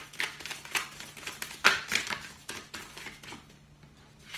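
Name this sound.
playing cards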